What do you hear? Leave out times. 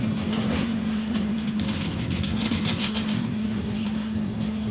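A steady machine hum with background workshop noise.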